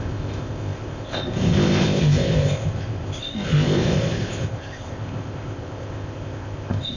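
Electric sewing machine stitching in short runs: it starts about a second in, stops briefly, runs again, pauses for a couple of seconds, then starts again near the end. It is sewing a neck facing onto a top along a marked line.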